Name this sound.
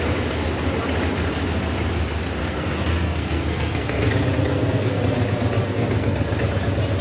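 street traffic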